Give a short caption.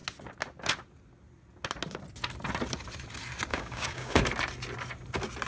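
Sheets of paper rustling and sliding as they are handled and laid flat on a flatbed scanner's glass.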